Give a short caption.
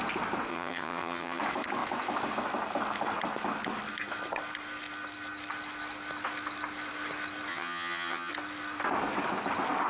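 Motor-driven rollers of a 63-inch cold laminating machine running, a dense clicking mechanical noise.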